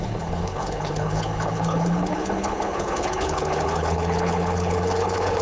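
Home-built 12-volt Adams-type repulsion motor driving a small water pressure pump, being sped up: its steady mechanical whirr climbs in pitch and gets a little louder about three and a half seconds in as it approaches full speed.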